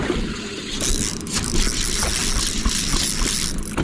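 A hooked bass splashing at the water's surface as it is reeled to the boat and lifted out, the splashing getting louder about a second in.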